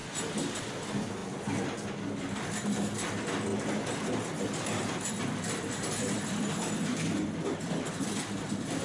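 Red rolling steel tool cabinet pushed across a concrete floor: casters rumbling, with drawers and tools rattling and clattering inside.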